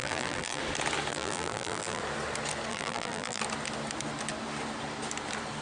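Electric box fan running with a steady hum and rush of air, with scattered light clicks and crackles on top.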